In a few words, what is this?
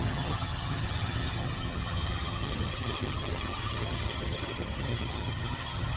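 tractor engine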